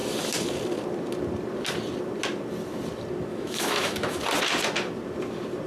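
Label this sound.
paper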